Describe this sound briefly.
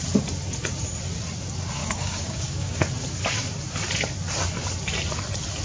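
Outdoor ambience: a steady low rumble with scattered light crackles and snaps, like dry leaves and twigs being stepped on or brushed through.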